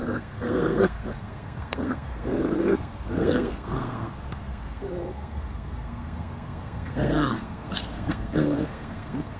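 Young doodle puppies growling in play: short rough growls in quick succession, in two runs with a pause in the middle, and a small whine between them.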